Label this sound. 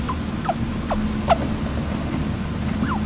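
chinchilla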